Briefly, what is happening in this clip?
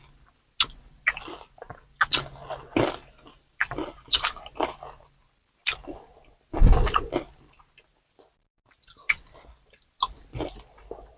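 Two people crunching and chewing Takis rolled corn tortilla chips, close to the microphone.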